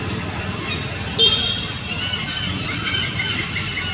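Monkey giving a short, sharp high-pitched squeal about one and a half seconds in, with weaker squealing calls a moment later. Under it run a steady low rumble and a faint chirping repeated several times a second.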